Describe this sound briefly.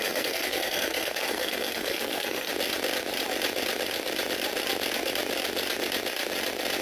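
Small electric motor driving a Lego Technic robot, its plastic gears rattling and buzzing steadily as it runs.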